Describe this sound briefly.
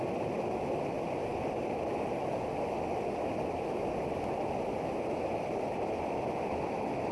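Muddy river running fast after rising, pouring steadily over a small weir in a deep, even rush of churning water.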